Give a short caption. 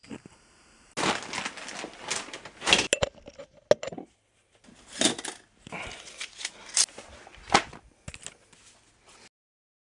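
A bundle of wooden popsicle sticks clattering and clacking together as it is handled, a run of sharp clicks and rattles.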